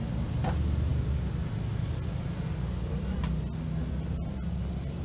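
Wok frying over a gas burner, with a steady rumble and sizzle. A metal spatula scrapes the wok twice. At the very end a burst of sizzle comes as shredded cabbage is thrown into the hot wok.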